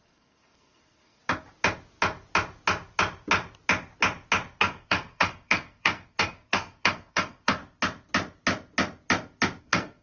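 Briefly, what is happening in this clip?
Claw hammer driving nails into wooden window trim: three quick blows.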